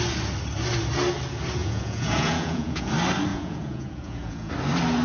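Sports car engines revving and accelerating away inside a concrete parking garage. Several rising and falling revs come in the middle over a steady engine hum.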